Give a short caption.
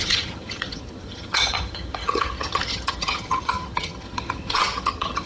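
Handling noise of a blue plastic spool spindle being fitted into a roll of thermal sticker labels: irregular plastic clicks and taps, some sharp, with paper rustling in between.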